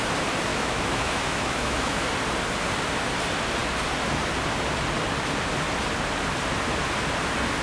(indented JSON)
{
  "title": "Wai'ao, Toucheng Township - Sitting on the coast",
  "date": "2013-11-08 13:20:00",
  "description": "Sitting on the coast, Sound of the waves, Workers are mixing cement, Traffic noise behind, Binaural recordings, Zoom H4n+ Soundman OKM II",
  "latitude": "24.88",
  "longitude": "121.85",
  "altitude": "9",
  "timezone": "Asia/Taipei"
}